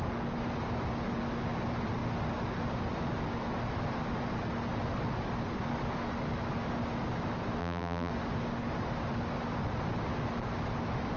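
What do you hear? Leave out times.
P-51 Mustang's engine and propeller running steadily in flight, with wind rushing over the microphone.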